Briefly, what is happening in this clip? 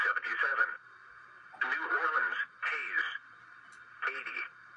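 NOAA Weather Radio broadcast voice speaking through a small radio speaker, narrow and tinny, with a faint steady hum between the words.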